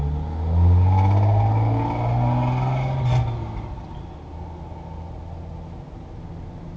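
Car engine heard from inside a Porsche Cayman S cabin, its pitch rising and falling for about four seconds. It then settles to a steady, quieter low hum. A sharp click comes just before it settles.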